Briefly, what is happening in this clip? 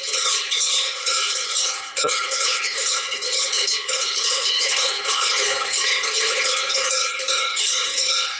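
Many cowbells of different pitches clanging together in a continuous, irregular jangle.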